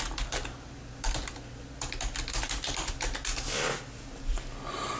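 Typing on a computer keyboard: short runs of key clicks with pauses between, the longest run from about two to three and a half seconds in.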